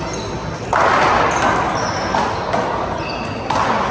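A handball struck and smacking off the wall of an indoor handball court, two sharp hits about a second in and near the end, each echoing through the hall. Short high sneaker squeaks on the court floor come in between.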